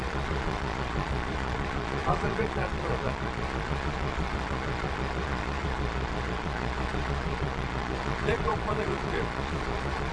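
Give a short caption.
A small fishing boat's engine idling, a steady low drone throughout.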